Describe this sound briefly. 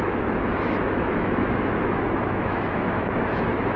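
A 5-litre laboratory recirculating chiller bath running with its circulation pump on and water circulating through the bath: an even, steady hum with a hiss over it.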